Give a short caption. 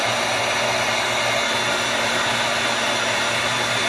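Electric heat gun blowing steadily, a rush of air over a low motor hum, drying water-based wood dye on carved wood.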